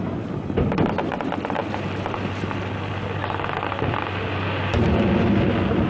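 Aerial fireworks shells bursting overhead: a boom about half a second in, followed by a quick run of crackles, more crackling a few seconds later, and another boom near the end.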